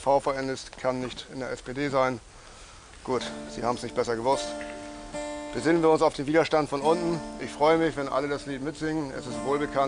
Michael Kühl, Mitglied der VVN-BdA, spielt Bella Ciao